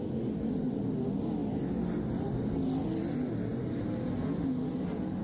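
A field of sprint cars racing on a dirt oval: several V8 engines running at once, their pitches wavering up and down over one another.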